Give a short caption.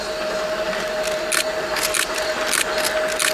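Narrow-gauge steam locomotive working steam as it approaches.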